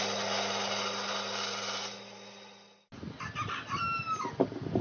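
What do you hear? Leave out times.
Benchtop bandsaw running and cutting through a wooden board: a steady motor hum under the rasp of the blade in the wood.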